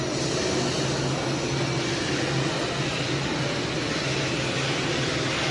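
Construction machinery engine running at a steady idle: a constant low hum over an even wash of noise.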